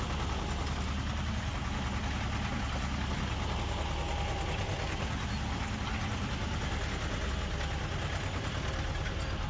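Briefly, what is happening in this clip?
Diesel engine of an Ursus tractor running steadily, heard from inside the cab as it pulls a potato ridger along the rows.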